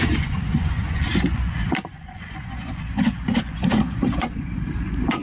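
Sharp clicks and knocks as a plastic jar is handled, shaken and tipped out onto grass, over a steady low rumble. A loud click comes about one and a half seconds in and the rumble drops away after it, then a quick run of knocks follows about a second later.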